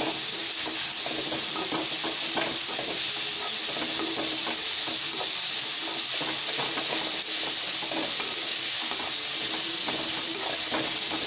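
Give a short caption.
Shredded vegetables sizzling in hot oil in a metal kadai, a steady hiss, with repeated scrapes of a wooden spatula stirring them.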